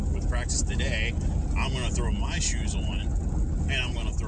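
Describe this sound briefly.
A man talking inside a moving car's cabin, over a steady low rumble of road and engine noise.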